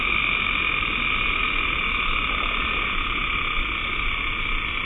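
Steady, unbroken evening chorus of calling frogs, played back in slow motion.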